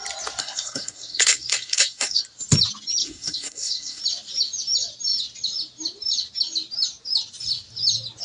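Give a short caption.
A handheld stapler snapping staples through folded banana leaves.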